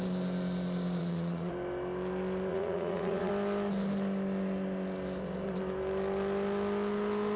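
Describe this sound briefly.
Honda CBR600RR inline-four sportbike engine through a Toce aftermarket exhaust, running under way at a steady cruise.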